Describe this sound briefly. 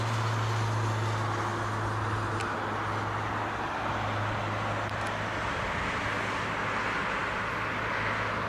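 A train approaching along the line, its running noise growing steadily louder.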